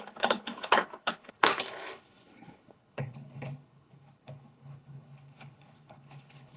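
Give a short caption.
Metal-on-metal clatter from hand tools at a bench vise.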